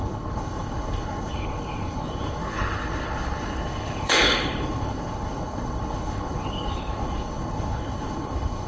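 A single sharp metal clank about four seconds in, ringing briefly as it dies away: a pair of plate-loaded dumbbells knocking together near the top of a slow dumbbell bench press.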